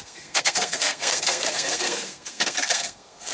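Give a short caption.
Snow shovel scraping and prodding.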